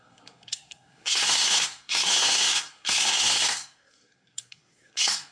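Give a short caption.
Exposed ICS G33 airsoft electric gearbox, wired to a mosfet with active braking, cycling under trigger pulls.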